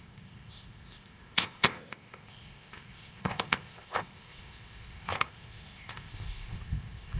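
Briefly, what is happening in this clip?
Hand tools working on motorcycle hardware.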